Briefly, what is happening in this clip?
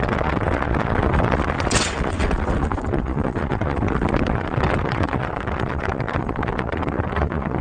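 Strong wind buffeting the microphone: a continuous loud rush and rumble, heaviest in the low end.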